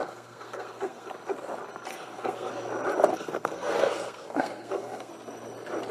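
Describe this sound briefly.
Electric drivetrain of a stock RC4WD Trail Finder 2 scale rock crawler whirring in short, uneven bursts as it creeps up sandstone ledges, with its tires scraping and grinding on the rock.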